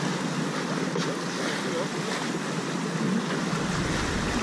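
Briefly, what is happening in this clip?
Wind and water rushing past a J/111 racing sailboat under way, heard from on board, with wind buffeting the microphone.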